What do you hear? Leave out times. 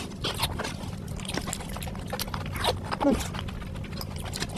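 Close-miked eating: wet chewing and lip-smacking with irregular clicks from the mouth, and slurps as forkfuls of Maggi instant noodles are taken, over a steady low hum.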